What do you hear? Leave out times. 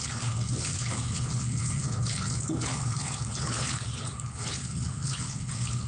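Tofu and chillies in a thick sauce sizzling steadily in a non-stick wok while a spatula stirs through them, with scattered soft scrapes and taps of the spatula against the pan.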